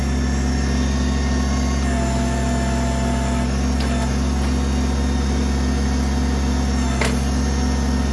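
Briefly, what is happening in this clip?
Kubota BX23S tractor-loader-backhoe's three-cylinder diesel engine running steadily while its backhoe digs out a tree stump.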